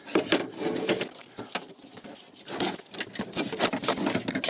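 Irregular clicks, knocks and rattles of a metal window regulator and its cables being handled and pushed into place inside a Land Rover Freelander's bare steel door shell.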